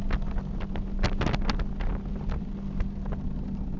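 Mercury Racing 400R supercharged outboard on a tunnel boat running steadily at speed, a constant low drone, heard from the cockpit with wind buffeting the microphone. A quick run of sharp knocks comes in about a second in.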